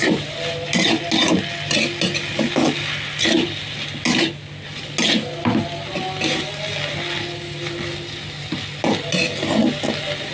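A utensil stirring and scraping stir-fried papaya leaves and anchovies in a metal pan: irregular clacks and scrapes, with a quieter stretch past the middle, over a light sizzle from the just-cooked food.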